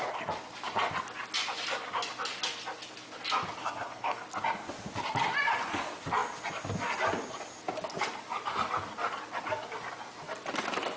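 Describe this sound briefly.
Golden retriever panting hard while lunging and pawing at a cat, with scuffling and many short sharp noises.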